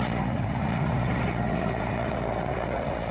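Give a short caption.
Army helicopter hovering close by, its rotors and engine running loud and steady.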